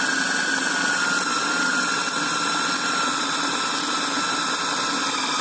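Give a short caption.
Electric food chopper's motor running continuously, grinding a chicken meat mixture into paste.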